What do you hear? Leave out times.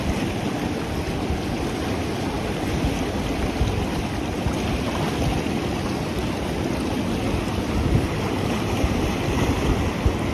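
The Ganges rushing past, its fast, turbulent current making a steady rush of water.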